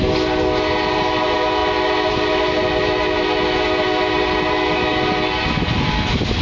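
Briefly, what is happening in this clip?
Diesel locomotive air horn sounding two long blasts, a short one and a final long one, the grade-crossing signal, over the steady rumble and rail clatter of the moving train.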